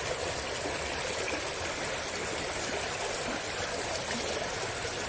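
Shallow rocky stream running, a steady faint rush of water with no distinct splashes.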